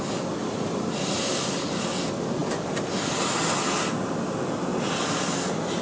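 Passenger train in motion heard from inside the carriage: a steady running rumble, with a hiss that swells and fades every couple of seconds.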